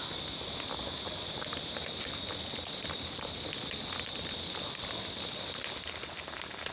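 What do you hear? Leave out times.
Wood fire crackling in a fire pit, with many irregular sharp pops scattered over a steady hiss.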